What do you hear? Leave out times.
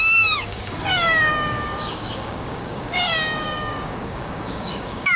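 Young kittens mewing over and over.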